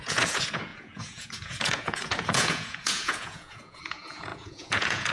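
Writing on a board: irregular sharp taps and short scratchy strokes, the loudest tap about two and a half seconds in.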